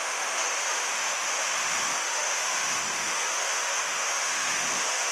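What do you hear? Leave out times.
Mountain stream rapids: white water rushing steadily over and between moss-covered boulders.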